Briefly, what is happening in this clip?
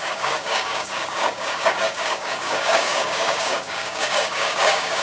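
Dry ice bubbling in a steel pot of hot water: an uneven fizzing hiss full of small crackling pops as the ice sublimates into fog.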